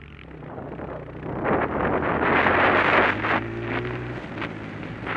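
Honda CRF125 dirt bike's single-cylinder four-stroke engine running steadily, with wind rushing over the microphone that swells loudest about one and a half to three and a half seconds in.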